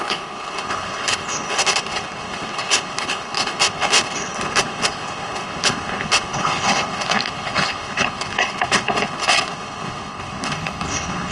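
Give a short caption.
Birds chirping now and then in the background.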